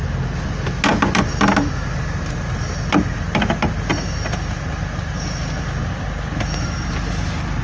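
Sharp plastic clicks and knocks of dashboard trim being handled and pried loose, in two short clusters, over a steady low hum.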